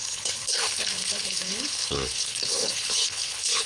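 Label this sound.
frying onions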